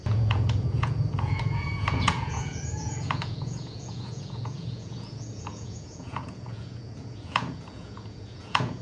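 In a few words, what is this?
rooster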